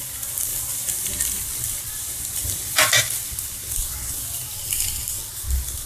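Stir-fried cabbage sizzling softly in a hot pan: a steady faint hiss with small crackles. A single sharp clack sounds about two and a half seconds in.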